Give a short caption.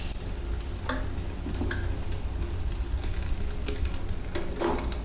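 Water spraying from a handheld shower head into a foil-lined cardboard ramen pot.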